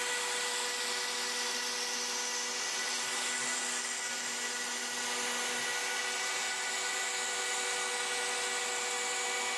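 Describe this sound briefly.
Handheld router serving as the spindle of a homemade CNC machine, running at full speed while it mills a groove into a wood-veneered board: a steady whine with hiss.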